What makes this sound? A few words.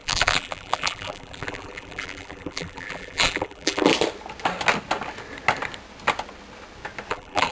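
handling noise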